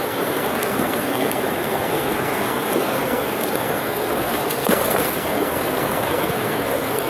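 Shallow stream running over rocks, a steady rush of water, with one sharp knock about four and a half seconds in.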